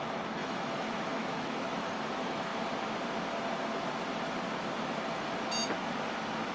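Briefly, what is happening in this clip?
Desktop computer's cooling fans running steadily during boot.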